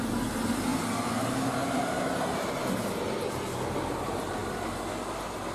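Truck-mounted concrete pump's diesel engine running as the truck moves slowly through a turn, a steady mix of engine and road noise.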